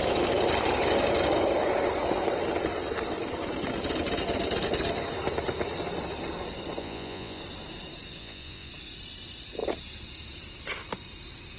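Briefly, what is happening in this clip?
Coal-fired live-steam miniature locomotive running under way: a fast, rattling exhaust beat mixed with the clatter of its wheels on the rails.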